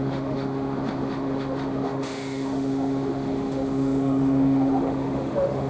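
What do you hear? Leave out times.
A steady, low mechanical hum with people talking around it on a station platform beside a standing steam locomotive.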